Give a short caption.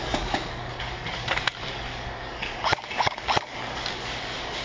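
Scattered sharp pops and knocks of airsoft gunfire.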